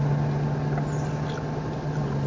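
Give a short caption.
Steady low hum of an idling vehicle engine.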